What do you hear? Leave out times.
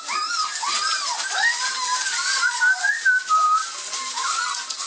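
A litter of Border Collie puppies whining and squealing, many high arching cries overlapping one another.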